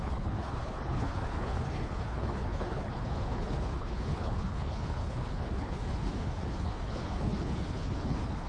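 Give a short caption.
Steady driving noise of a car on the road: tyre rumble and rushing wind, even throughout.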